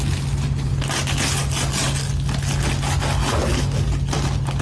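Wrapping paper being torn and crumpled off a present by hand, in a run of irregular rips that starts about a second in.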